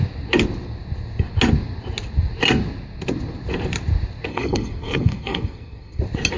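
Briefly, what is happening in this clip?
Hand ratchet wrench clicking in irregular runs, with metal clinks of parts on the clutch hub of a New Holland TR96 combine as a piece is run on and tightened.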